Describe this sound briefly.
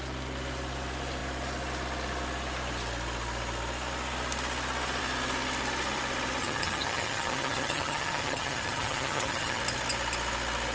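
Kubota KH-040 mini excavator's diesel engine running steadily while the bucket and thumb grab and crush dry brush.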